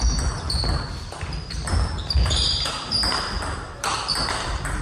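Table tennis ball struck back and forth in a rally: short, sharp clicks of ball on bat and table, roughly two a second, each with a brief high ring.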